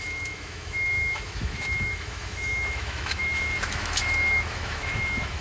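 Reverse warning beeper of a radio-controlled truck, a steady high beep repeating a little more than once a second over a low engine rumble, with a couple of sharp clicks in the middle.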